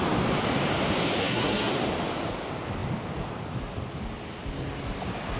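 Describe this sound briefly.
Storm surf breaking on a shingle beach, with wind buffeting the microphone.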